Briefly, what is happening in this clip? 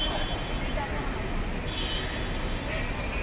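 Steady traffic rumble with indistinct background voices, broken by three short high-pitched squeals.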